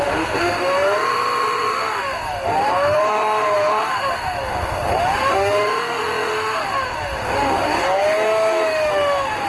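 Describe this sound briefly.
An engine idling steadily.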